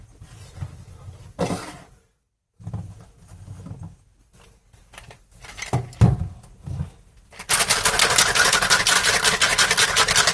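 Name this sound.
cocktail shaker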